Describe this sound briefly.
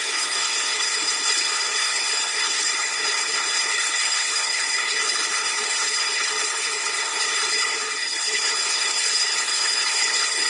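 Deckel FP1 milling machine's horizontal spindle starts up and runs steadily at speed, spinning a three-jaw chuck. A high, even gear whine runs through it.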